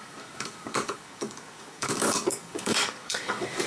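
Light plastic clicks and taps of a hook and rubber bands against the pegs of a plastic loom-band loom, irregular, sparse at first and louder and busier in the second half.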